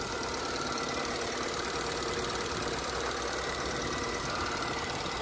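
Diesel engine of a SANY SY135F excavator running steadily, heard up close with the engine compartment open.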